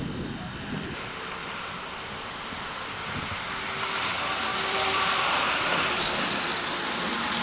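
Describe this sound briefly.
Highway traffic passing: vehicles swell up and fade away one after another.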